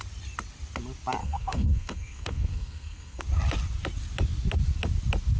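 A knife blade chopping at a small piece of wood in short, even strokes, about three a second, with a low rumble underneath.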